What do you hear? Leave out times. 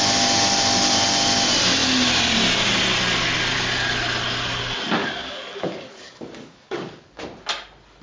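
Bench disc sander running.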